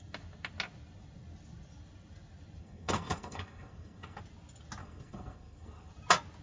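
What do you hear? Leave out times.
Camping cooking gear being handled: scattered clicks, clinks and knocks.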